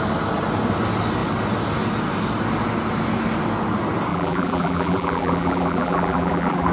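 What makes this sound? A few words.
traffic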